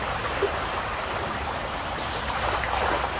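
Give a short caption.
Border collie splashing into a shallow stream.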